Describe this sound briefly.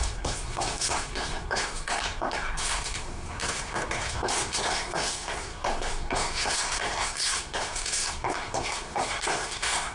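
Wooden spatula scraping and tapping around a nonstick kadai while whole spices (cinnamon sticks, star anise, bay leaf) are dry-roasted without oil, the hard pieces rattling across the pan bottom.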